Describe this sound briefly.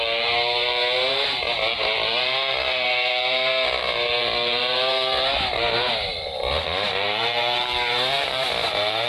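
Two-stroke chainsaw running hard while cutting a large log, its engine pitch sagging and picking up again over and over as it bogs under load.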